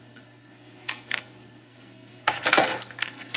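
Handling noise from a cardboard-and-plastic doll box being moved about: a few short rustling, clattering bursts, the loudest two about two and a half seconds in, over a steady low hum.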